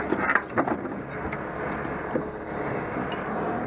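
A motor running steadily, with a few knocks and clicks of air hoses and metal fittings being handled on a boat deck in the first second.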